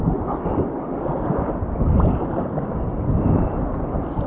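Wind rushing over the microphone, with water lapping and splashing against a sea kayak's hull as it moves through light chop.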